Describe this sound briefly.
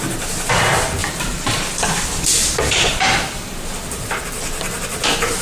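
Coloured pencil scratching on drawing paper in short, irregular shading strokes.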